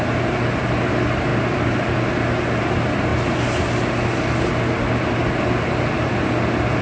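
Steady low hum with an even hiss, unchanging throughout: room background noise such as a fan or appliance running.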